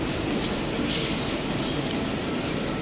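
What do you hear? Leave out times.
30 W fiber laser marking machine running as it marks text onto a cylindrical canister turned by its rotary attachment.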